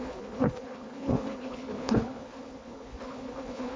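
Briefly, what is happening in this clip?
Honeybees buzzing in a steady drone around an opened hive, the pitch rising and falling as single bees fly close past, with a scattering of short sharp clicks.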